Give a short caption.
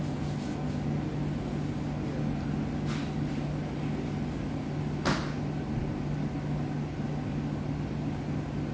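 Steady low mechanical hum of room machinery such as refrigeration or air conditioning.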